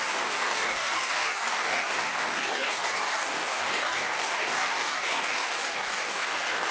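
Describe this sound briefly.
Audience applauding steadily, many hands clapping in a dense, even wash of sound.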